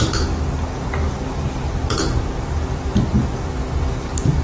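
A few faint computer mouse clicks: a quick double click just after the start, then single clicks about two, three and four and a half seconds in.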